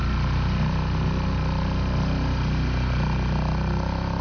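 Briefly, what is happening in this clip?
Outboard motor running steadily with the boat under way, along with water rushing and spraying against the inflatable pontoon and transducer bracket.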